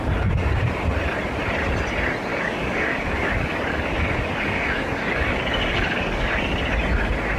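Riverside outdoor ambience: a steady hiss with a repeated high chirping about twice a second, and low rumbling bumps in the first second.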